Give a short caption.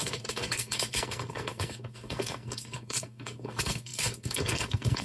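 Cardboard and styrofoam packing being handled: irregular rustling, scraping and clicking.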